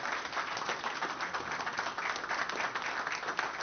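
An audience applauding: a steady round of many hands clapping.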